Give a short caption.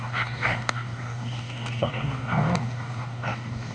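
Airedale Terrier adults and puppies roughhousing, making scattered brief yips and play noises over a steady low hum.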